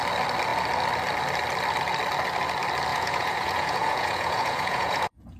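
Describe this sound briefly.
Cuisinart electric citrus juicer's motor spinning its reamer with a steady whir, with the lid pressed down to squeeze out the juice left in the fruit.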